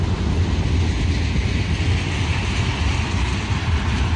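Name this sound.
freight train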